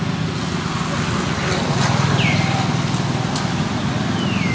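A motor vehicle's engine running, a steady low rumble that grows louder about halfway through. Two short high calls that fall in pitch come over it, one after about two seconds and one near the end.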